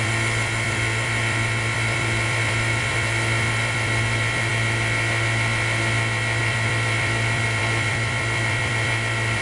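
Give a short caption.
A single-phase 3-ton Climate Master water source heat pump running in heating mode, heard up close with its panel open: a steady mechanical hum from its compressor and blower.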